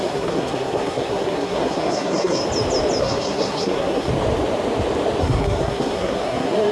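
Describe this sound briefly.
A steady outdoor rushing noise.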